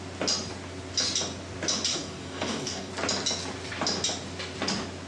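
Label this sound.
Stirling engine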